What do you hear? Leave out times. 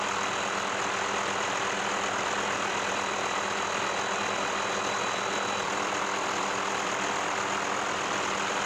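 Steady engine noise: a broad, even rush with constant whining tones.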